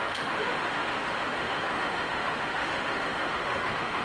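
A fire engine's motor idling close by, a steady even noise, with one sharp knock just after the start.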